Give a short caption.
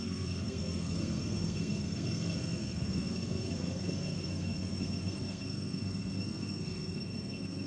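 Steady low hum of a running motor, with a constant thin high-pitched whine above it.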